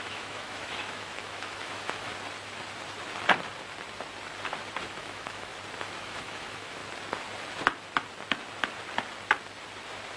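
Hands slapping and patting flat rounds of bread dough: one sharp slap about a third of the way in, then a quick run of six slaps at about three a second near the end. A steady hiss runs underneath.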